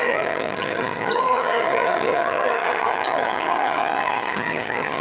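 Basketball sneakers squeaking on a hardwood court in short rising-and-falling squeals, with a basketball bouncing, over the murmur of a gym crowd.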